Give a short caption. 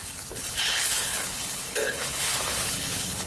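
Clothes rustling as a quilted jacket on a hanger is handled.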